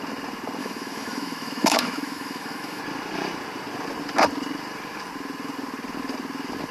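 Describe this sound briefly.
Yamaha WR450F's single-cylinder four-stroke engine idling quietly.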